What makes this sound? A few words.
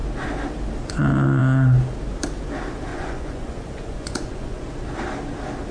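computer mouse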